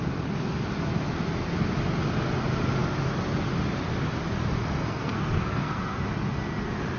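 Steady low rumble of a moving vehicle in traffic: engine and road noise, unchanging throughout.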